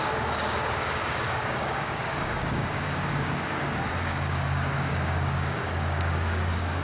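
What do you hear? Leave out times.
Outdoor background noise of vehicles and traffic.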